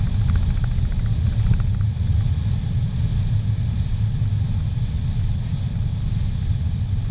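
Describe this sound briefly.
Steady low rumble of a car driving at highway speed, heard from inside the cabin: engine and tyre noise with no change in pace.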